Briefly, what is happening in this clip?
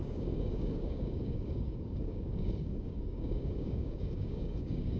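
Wind buffeting the microphone of a rider coasting fast downhill: a loud, steady, low rumble that does not let up.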